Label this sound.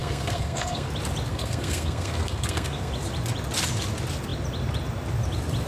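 dry leaves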